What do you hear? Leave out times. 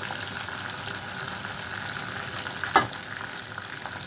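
Chicken pieces frying in hot oil in a pan, a steady sizzle.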